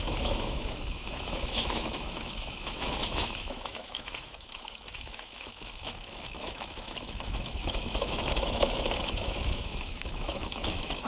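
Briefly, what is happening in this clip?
Mountain bike riding downhill on a dirt trail covered in dry leaves: tyre noise over dirt and leaves with the bike rattling and clicking over bumps.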